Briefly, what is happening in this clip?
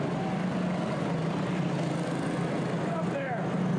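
A pack of quarter midget race cars' small single-cylinder Honda 160 engines running together, a steady continuous buzz as the cars circle the track.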